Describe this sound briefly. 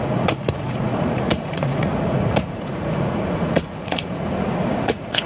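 A blade chopping into a rotten tree stump.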